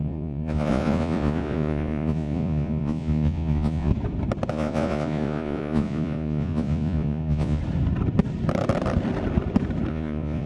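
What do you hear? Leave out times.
Large aerial fireworks display: a rapid, unbroken string of shell bursts and crackles.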